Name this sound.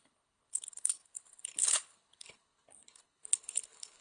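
cordless drill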